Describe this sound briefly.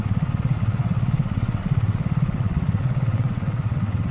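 An emergency vehicle's engine idling with a steady, even low throb.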